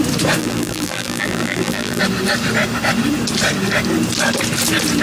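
A dog panting while it noses about over loose stones, with irregular small clicks and crunches from the gravel throughout.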